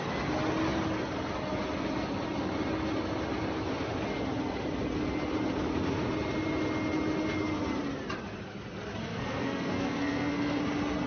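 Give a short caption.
Yard spotter truck's Cummins diesel engine running and revving up and down.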